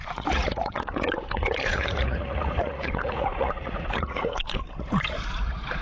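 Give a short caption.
Water sloshing and splashing around a fishing boat, with irregular knocks and clatter over a steady low rumble.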